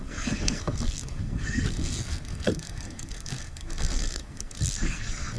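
Spinning reel being cranked to bring in a hooked fish, over a steady low rumble with scattered clicks and bursts of hiss.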